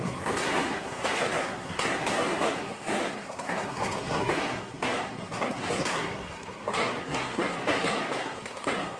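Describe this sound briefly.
Heavy wind-driven rainstorm: a loud, continuous rush of rain and gusting wind, dense with crackling thuds.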